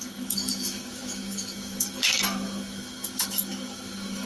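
Small metal clicks and taps as the spring-loaded screws of a laptop's CPU heatsink are lifted out by hand and set down: a few separate clicks, the strongest about two seconds in and a quick cluster a little after three seconds, over a faint steady hum.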